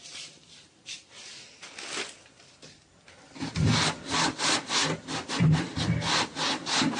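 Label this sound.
cloth wiping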